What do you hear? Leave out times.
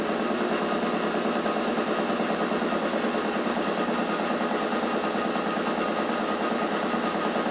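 Amplified buzzing and whirring of battery toy train motors played through loudspeakers as a dense, steady drone.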